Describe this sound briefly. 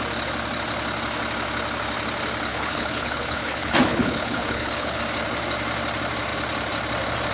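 McNeilus MSL side-loader garbage truck's diesel engine running at raised speed to drive the packer hydraulics.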